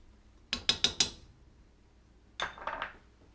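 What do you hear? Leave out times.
A spoon clinking against a glass bowl and pot as sour cream is knocked into mashed potatoes. There are a few light taps.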